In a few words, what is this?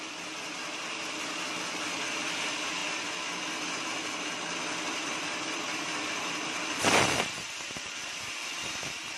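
band sawmill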